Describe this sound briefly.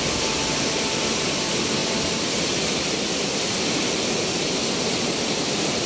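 River in high flow rushing through barrage gates: a loud, steady roar of churning water.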